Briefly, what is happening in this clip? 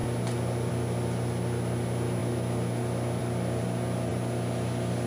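DryLam LPP4513 foil laminator's roller drive motor and foil rewinder motor running together with a steady hum, winding foil onto an empty core.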